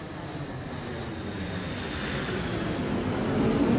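Jet airliner's engines rushing as it comes in to land, the noise growing louder as the aircraft nears and touches down.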